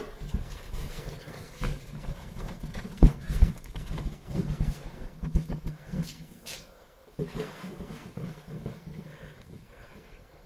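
Handling noise from a phone being carried and brushed against balloons: rubbing and rustling with scattered knocks, the loudest a sharp thump about three seconds in, fading quieter toward the end.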